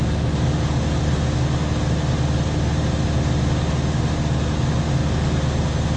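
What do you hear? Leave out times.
Single-engine light aircraft's piston engine and propeller droning steadily, heard inside the cabin, with an even rush of noise over the low hum.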